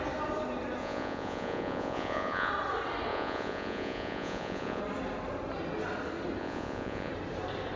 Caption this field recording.
Ambiance of corridor in the library.